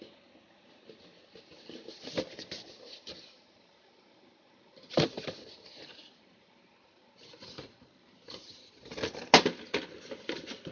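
Handling noise of a cardboard toy box being picked up and turned in the hand: scattered rustles, scrapes and knocks in several bursts, the sharpest knock about nine and a half seconds in.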